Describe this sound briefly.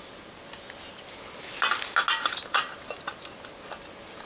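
Scattered knocks and clinks of hard objects being handled, in a few short clusters with quiet gaps between, some hits leaving a brief ring.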